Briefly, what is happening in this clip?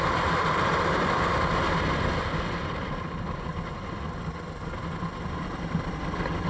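Motorcycle running along a road, its engine mixed with wind and road rush.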